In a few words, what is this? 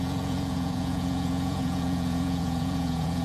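car engine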